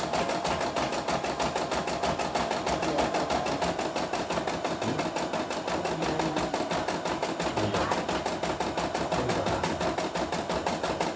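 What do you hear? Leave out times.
CNY E960 computerised embroidery machine stitching an embroidery design, its needle working in a fast, even, unbroken rhythm.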